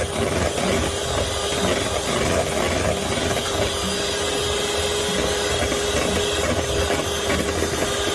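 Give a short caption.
Electric hand mixer running steadily.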